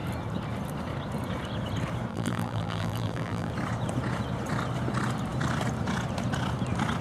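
Hoofbeats of a galloping Thoroughbred on a dirt training track, about two strides a second, growing slowly louder as the horse comes nearer.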